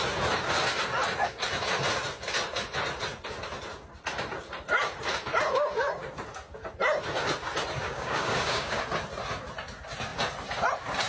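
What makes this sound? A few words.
dog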